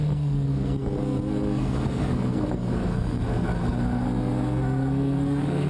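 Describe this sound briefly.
A race car's engine heard from inside the cockpit on track.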